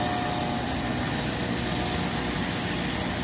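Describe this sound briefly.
Diesel locomotive hauling a work train of loaded wagons past at low speed, a steady engine drone over wheels rumbling on the rails.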